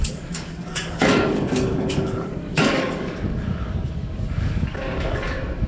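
Steel hog-pen panels and a stock trailer's metal gate rattling and clanking. Two loud clangs, about a second and a half apart, each ring briefly.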